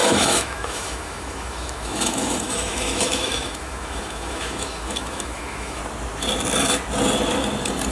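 An old cast-iron Stanley Bailey No. 4 hand plane is set down with a knock and slid along a wooden workbench, the loudest sound and lasting under a second. It is then shifted and turned on the bench top with quieter scraping and rubbing, and a small click.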